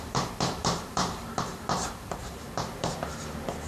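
Chalk tapping and scratching on a chalkboard as handwritten characters are written: a quick run of short, sharp strokes, about three a second, that thins out toward the end.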